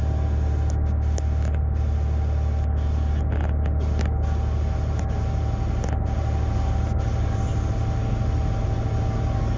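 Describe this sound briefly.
Steady drone of a high-speed passenger ferry's engines: a deep, even hum with several steady tones over it, unchanging throughout.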